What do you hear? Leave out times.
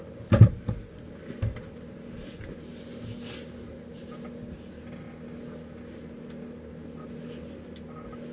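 A few sharp knocks and thumps.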